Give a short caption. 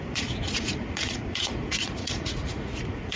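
A deck of tarot cards being shuffled by hand.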